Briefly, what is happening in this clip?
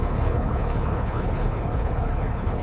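Fishing boat's engine running at a steady low hum.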